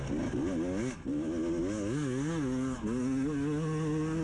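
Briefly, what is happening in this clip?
Dirt bike engine heard from the rider's helmet, revving hard and rising and falling in pitch as it is ridden flat out across a bumpy field.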